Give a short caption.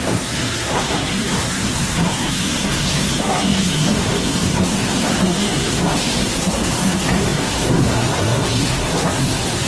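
BR Standard Class 4MT tank steam locomotive working away under steam.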